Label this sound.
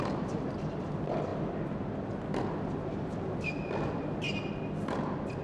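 tennis ball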